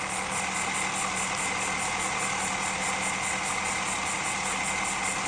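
Steady hum with a constant thin high whine, unchanging throughout, like a machine or engine running at a distance.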